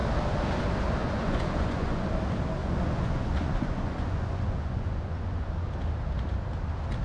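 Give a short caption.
Riding a bicycle in traffic: a steady, fluctuating low rumble of wind and road noise, with a few short knocks or clicks along the way.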